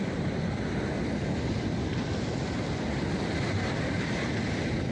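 Surf washing onto a sandy beach, with wind on the microphone; the wash swells a little louder about four seconds in.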